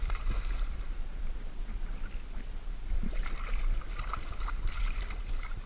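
Hooked striped bass thrashing and splashing at the water's surface in irregular bursts, loudest about three and a half seconds in, over a steady low rumble.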